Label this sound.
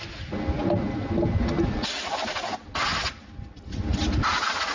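impact wrench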